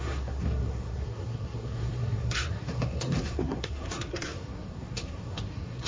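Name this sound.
cordless driver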